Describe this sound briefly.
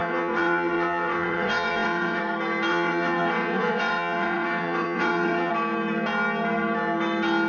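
Church tower bells ringing a continuous peal, several bells struck one after another in quick succession so their ringing overlaps.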